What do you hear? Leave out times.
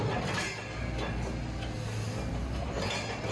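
Caterpillar 312D hydraulic excavator's diesel engine running steadily while the boom, arm and bucket are worked, with a wavering hydraulic whine and a few sharp clunks.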